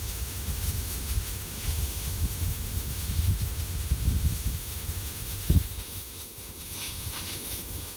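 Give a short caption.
Water spraying from a hose nozzle onto a concrete kennel floor, a steady hiss with an uneven low rumble underneath.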